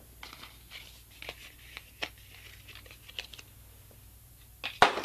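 Light crinkling and small clicks of cardboard perfume packaging being handled, then one short loud burst of noise about four and a half seconds in.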